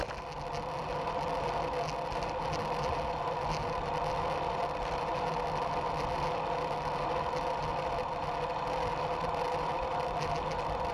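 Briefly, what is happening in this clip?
Steady rush of wind over a bike-mounted action camera, with road-bike tyres humming on asphalt while riding at speed.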